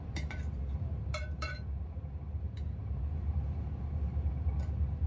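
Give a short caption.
Metal utensil clinking against a glass mixing bowl as shredded crab meat is stirred: several sharp, irregular clinks, a few of them ringing briefly, over a steady low hum.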